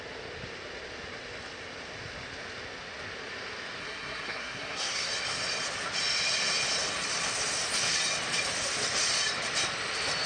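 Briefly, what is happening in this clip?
Passenger train hauled by an EP07 electric locomotive rolling past.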